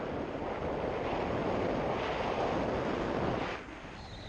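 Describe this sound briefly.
Wind buffeting the camera microphone of a paraglider in flight.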